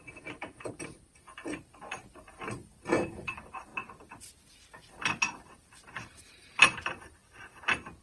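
Small steel angle-grinder parts and bearings handled on the steel plate of a workshop press: irregular clicks, clinks and light knocks of metal on metal, with a few louder knocks partway through.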